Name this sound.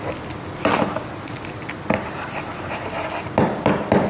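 stylus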